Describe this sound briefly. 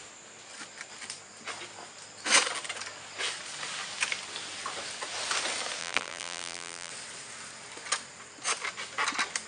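Palm King Long Ultra egrek, a long-pole sickle, cutting oil palm fronds.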